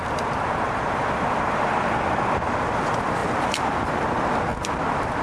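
Steady rushing outdoor background noise, with a couple of faint clicks.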